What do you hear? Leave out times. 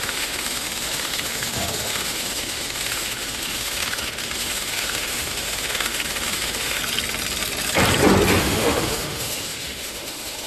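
Ceiling main T-bar roll forming machine running: a steady mechanical hum with several held tones.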